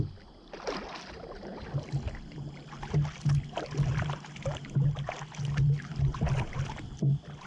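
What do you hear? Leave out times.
Kayak paddling: a double-bladed paddle dipping and splashing in calm water, with irregular knocks of the paddle and gear against the kayak hull.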